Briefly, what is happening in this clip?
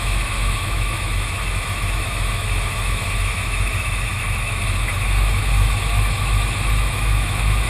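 Sportfishing boat under way: a steady engine drone with the rush of wind and wake water, and a low rumble that swells and eases.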